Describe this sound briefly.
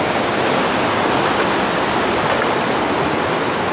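Fast mountain river rushing over rocks and through rapids in a steady, unbroken wash of water noise.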